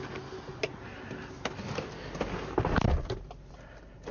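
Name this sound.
truck engine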